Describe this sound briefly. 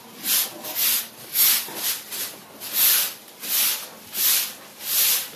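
Long grass-bristle broom sweeping a dusty concrete floor in short, even strokes.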